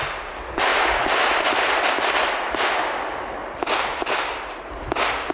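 A string of pistol shots, irregularly spaced about half a second to a second apart, each crack trailing a long echoing tail.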